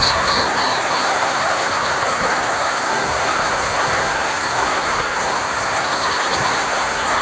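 Creek water rushing over a shallow, rocky riffle: a steady, even rush of running water.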